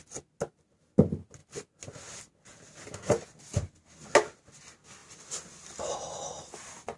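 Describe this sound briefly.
Cardboard retail box being opened by hand: a few light ticks as a small pointed tool picks at the sealing tape.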